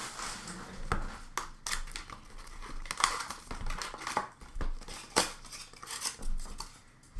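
An Upper Deck Trilogy hockey card box and its packs being handled and opened. Irregular crinkling, tearing and short sharp clicks of wrapper and cardboard come in quick uneven bursts.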